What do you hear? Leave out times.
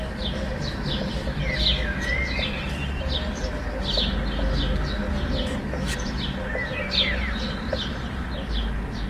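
Birds chirping: many short, quick chirps.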